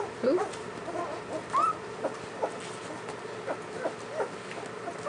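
German Shepherd puppies squeaking and whimpering in short high calls, several a second, some sliding up and some down in pitch.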